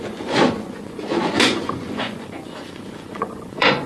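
A sheet of plywood and a Craftsman 10F metal lathe being shifted on a wooden workbench: a few short scrapes and bumps, the loudest a sharp knock about three and a half seconds in.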